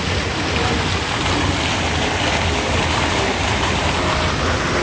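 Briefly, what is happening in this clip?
Wind blowing on the microphone outdoors: a steady, deep rushing noise with no distinct events.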